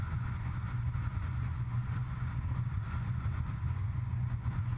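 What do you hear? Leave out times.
Car driving at steady cruising speed: a constant low engine and tyre drone with road noise, unchanging throughout.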